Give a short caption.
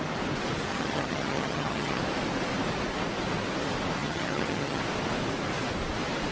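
Hurricane wind and wind-driven rain making a loud, steady rush of noise with no let-up.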